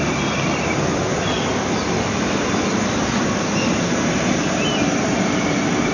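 Steady outdoor background noise, with a few faint high-pitched chirps now and then.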